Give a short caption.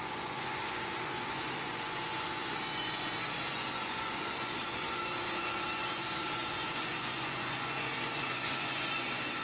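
Wood-Mizer WM3500 industrial band sawmill running, its band blade sawing through a log with a steady machine noise.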